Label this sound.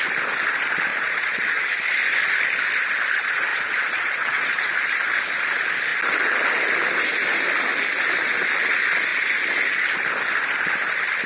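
water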